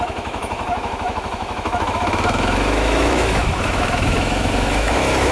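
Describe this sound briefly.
Motorcycle engine running steadily at low speed.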